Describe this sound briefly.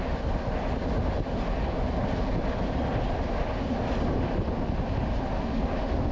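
Steady rumble and rush of a moving express passenger train, heard from aboard a coach.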